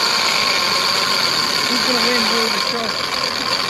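Large conventional fishing reel's drag and clicker giving off a steady high buzzing whine as a hooked great white shark pulls line off the spool, with low voices murmuring underneath.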